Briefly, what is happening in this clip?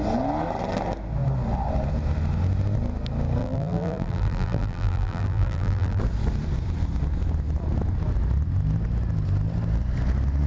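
Tuned cars accelerating away one after another, engines revving up and dropping back as they change gear, over a steady low engine rumble.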